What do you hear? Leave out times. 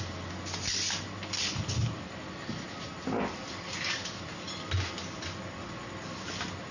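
Irregular sharp plastic clicks and clacks, about a dozen: a spring-loaded desoldering pump snapping as it is fired and re-cocked on a circuit board's solder joints, along with the board and tools being handled.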